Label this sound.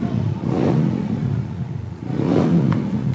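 engine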